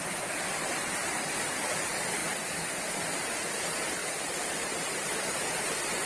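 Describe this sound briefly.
Shallow rocky creek rushing over stones and small rapids, a steady, unbroken sound of flowing water.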